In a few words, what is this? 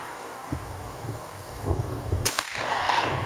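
shotgun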